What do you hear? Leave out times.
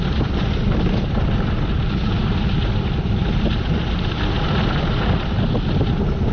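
Steady rush of wind buffeting the microphone of a camera on a moving bicycle.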